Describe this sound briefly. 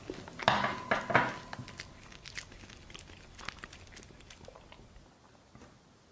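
Close-up ASMR eating sounds: crisp crunching bites and chewing.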